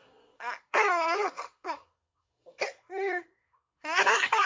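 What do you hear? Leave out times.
Toddler laughing in about eight short bursts with brief pauses between, the high pitch wavering up and down.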